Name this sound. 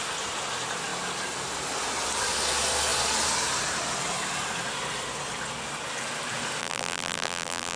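rain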